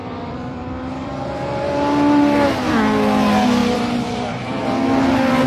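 Race car engine running at high revs, growing louder, its pitch dropping in a step about two and a half seconds in and rising again near the end.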